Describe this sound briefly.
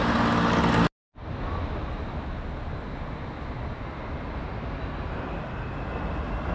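Wuppertal Schwebebahn suspended monorail running, its steel wheels rolling on the overhead rail with a continuous rumble.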